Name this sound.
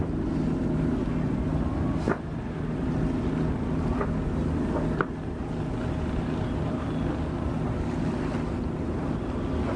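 boat engine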